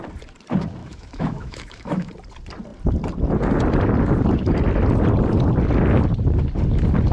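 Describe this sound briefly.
Wind buffeting the microphone.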